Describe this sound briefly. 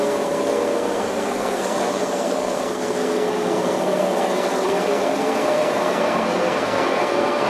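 Osaka Municipal Subway Midosuji Line electric train pulling out along the platform: a steady running sound of the motors, with several held tones and wheel-on-rail noise.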